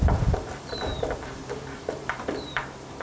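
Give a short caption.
Hand screwdriver turning screws into a board: faint creaks, scrapes and clicks as the screws bite, with a few knocks from handling.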